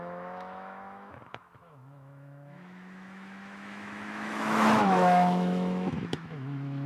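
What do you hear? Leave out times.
2015 Subaru WRX's turbocharged 2.0-litre flat-four running through a COBB stainless steel 3-inch turbo-back exhaust.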